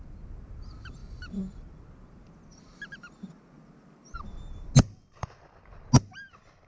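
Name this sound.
shotgun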